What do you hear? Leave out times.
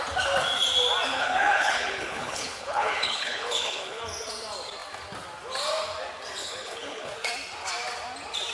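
Indoor volleyball game.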